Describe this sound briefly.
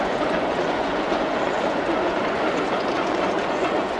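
Gravity slate train, a long string of narrow-gauge slate wagons coasting downhill with no locomotive, rolling with a steady clatter of wheels on the rails.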